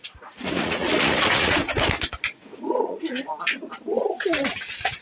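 Punjabi high-flyer pigeons in a loft cooing, with a burst of rustling and wing-flapping about half a second in and another short flurry near the end.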